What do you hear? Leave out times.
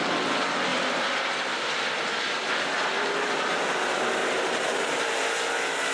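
A pack of dirt modified race cars racing at speed, their engines running hard with engine notes rising and falling as the cars pass through the turns.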